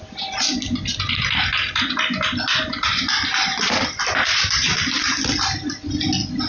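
A cat lapping milk from a plate: quick, wet clicks of the tongue, several a second, starting about half a second in.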